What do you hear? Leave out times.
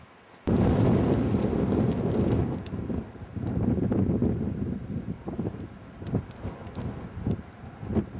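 Wind gusting across the camera microphone on an exposed cliff top.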